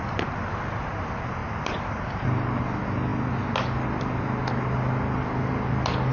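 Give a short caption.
Several sharp, irregularly spaced cracks of a softball striking a bat or glove during infield practice, about five loud ones, over steady outdoor noise.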